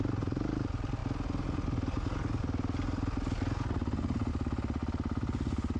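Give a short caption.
Dirt bike engine running steadily at low trail speed, heard close up from the bike that carries the camera.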